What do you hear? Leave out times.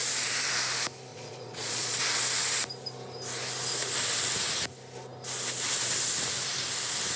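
Plasma cutter arc hissing steadily as it gouges the worn pintle hitch off the trailer tongue, with a steady low hum underneath.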